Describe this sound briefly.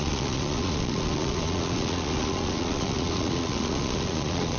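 MG-8DNC paper tube polishing line running: a steady, dense mechanical noise with a constant hum.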